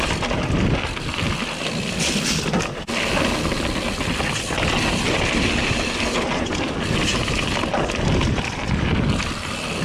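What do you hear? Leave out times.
Canyon Torque mountain bike descending dirt singletrack at speed: knobby tyres rumbling over dirt and roots, the bike knocking and rattling over bumps, with wind noise on the microphone.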